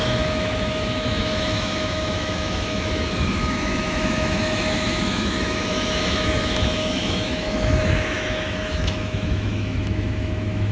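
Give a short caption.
Electric inflation blower of an inflatable obstacle course running steadily, a constant motor drone with a steady whine.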